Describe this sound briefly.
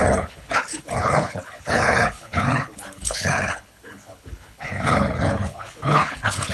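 Dogs growling in play while tugging on a toy, in a string of short rough growls with brief pauses.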